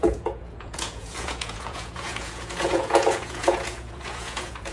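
Frozen pitaya (dragon fruit) chunks shaken out of a plastic bag and rattling into the plastic jar of a Vitamix blender: a run of quick clattering knocks, loudest about three seconds in.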